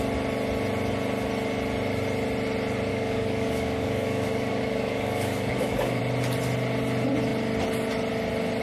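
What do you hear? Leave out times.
Hydraulic rag baler's power unit (electric motor driving the hydraulic pump) running steadily with a hum of several fixed pitches.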